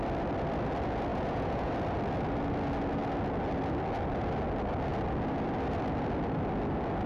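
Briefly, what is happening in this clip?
Motorcycle cruising at a steady highway speed: a loud, unvarying engine drone under heavy wind rush on the camera microphone.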